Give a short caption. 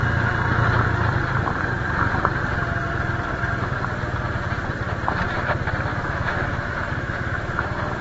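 Motorcycle engine running steadily at low speed while the bike is ridden slowly over a gravel and dirt track, with occasional light clicks.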